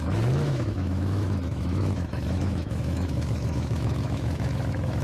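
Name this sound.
engine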